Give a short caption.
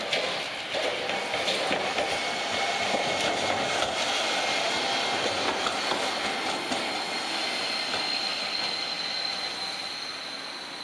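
Street tramway sounds: trams running on street-laid rails among road traffic.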